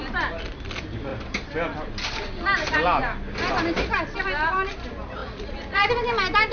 South Xizang Road, Shanghai - In convenience stores
In front of the checkout counter, Binaural recording, Zoom H6+ Soundman OKM II